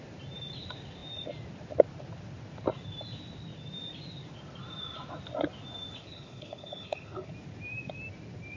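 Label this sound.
bird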